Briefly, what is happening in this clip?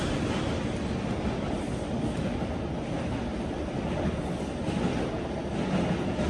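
Inside an R142 subway car running through a tunnel: a loud, steady rumble of the train's wheels on the rails and of the car moving.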